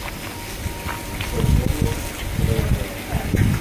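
Footsteps on a rocky, stony path: irregular heavy steps, strongest about two seconds in and again near the end, with faint voices in the background.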